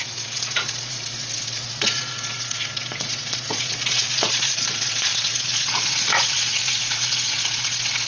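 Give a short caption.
Onions, mushrooms and sausages sizzling as they fry in a steel pan, stirred with a wooden spatula that clicks against the pan now and then.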